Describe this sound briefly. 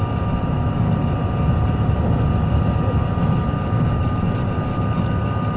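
JR Shikoku 2000 series diesel railcar running at a steady speed, heard from inside the car: a constant low rumble with several steady whining tones held above it.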